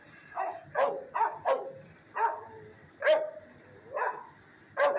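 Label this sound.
dog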